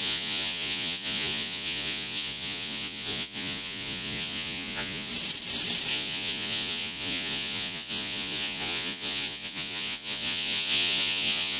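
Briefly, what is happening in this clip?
Chicken breasts sizzling steadily as they pan-fry in hot oil, with scattered small crackles.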